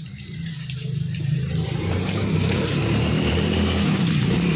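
Rain falling steadily, rising in level over the first second or two and then holding.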